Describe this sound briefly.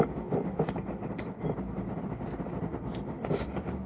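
Eating at a table: scattered small clicks and scrapes of fingers picking food off a ceramic plate, and chewing, over a steady low room hum.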